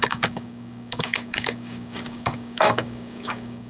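Computer keyboard keys being typed: a short run of irregular key taps in small clusters, the keystrokes of a command being entered at a terminal.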